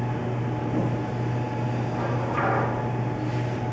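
A steady low hum under faint room noise, with a brief faint sound about two and a half seconds in.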